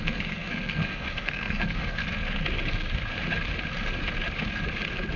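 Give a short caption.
Bicycle riding over a rough sandy, stony track: steady crunching and rattling of tyres and frame, with wind buffeting the microphone.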